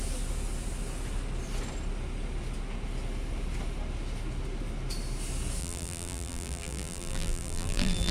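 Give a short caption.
Interior of a moving LiAZ 5292.22 city bus: a steady low engine and road rumble.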